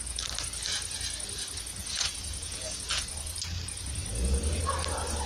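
A few scattered sharp clicks, about five over several seconds, over a faint low hum.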